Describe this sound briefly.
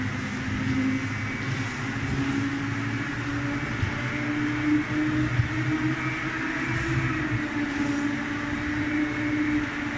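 Veneer peeling line running: a spindleless rotary lathe peeling a log into veneer, feeding a veneer clipper and conveyor.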